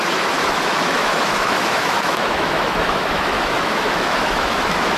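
River water rushing over a rocky riffle: a steady, even rush with no break.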